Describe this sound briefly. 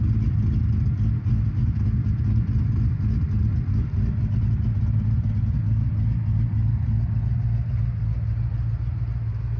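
Chevrolet Caprice PPV engine idling steadily through its dual exhaust, fitted with aftermarket eBay Camaro headers, giving a deep, even note with no revving.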